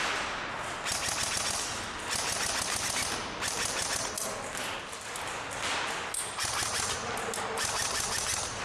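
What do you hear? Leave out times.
Airsoft guns firing on full auto: several short bursts of rapid shots over a steady hiss.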